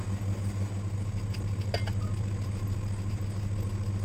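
A steady low electrical hum, with faint scrapes of fingers mixing dry semolina and spice powders on a steel plate.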